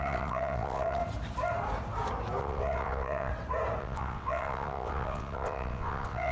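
Dogs barking and yipping, a quick run of short calls about two a second.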